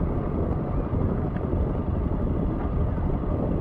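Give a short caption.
Small boat's motor running steadily, a continuous low hum.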